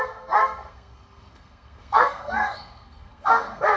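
Leashed shepherd-type protection dog barking in quick pairs, six barks in all, at an approaching man during a protection assessment.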